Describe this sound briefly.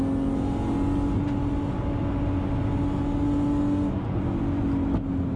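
BMW E36 323i's M52B25 straight-six with headers and a loud, straight-piped exhaust, heard from inside the stripped, caged cabin while driving hard.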